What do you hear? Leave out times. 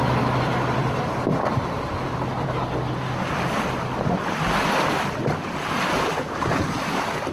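A boat under way on a river: water rushing along the hull and wind buffeting the microphone.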